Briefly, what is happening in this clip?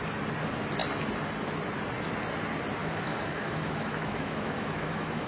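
Chow chow broth, thickened with cornflour, simmering in a wok.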